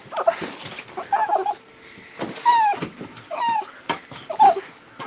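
Small dog whining in about five short cries, each falling in pitch, with rustling of bedding as it moves about.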